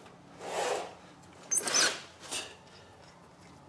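Nuts being worked off the transfer-case studs with a hand wrench under a Jeep: two short rasping rubs of metal, the second opening with a brief high squeak, then a fainter third scrape.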